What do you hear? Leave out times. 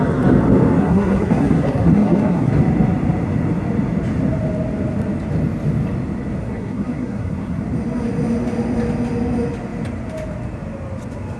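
Subway electric train braking into a station. Its running noise fades as it slows.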